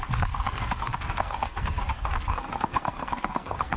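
Horses' hooves in a fast, dense clip-clop, the hoof beats coming many times a second without a break.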